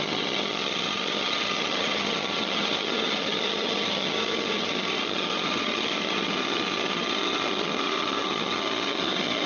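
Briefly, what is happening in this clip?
Saw heads of a Breton Huracan stone-cutting machine running and cutting a 12 mm ceramic slab with water-cooled blades: a loud, steady mix of motor whine and the hiss of blades grinding through the ceramic.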